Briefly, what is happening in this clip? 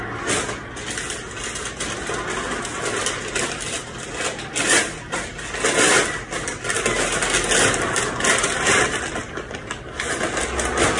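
Irregular rustling and knocking, as of things being handled and moved.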